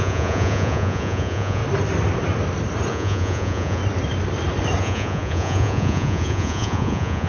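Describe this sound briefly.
Double-stack intermodal freight cars rolling past close by: a steady rumble of steel wheels on rail, with short high squeaks here and there and a few louder swells.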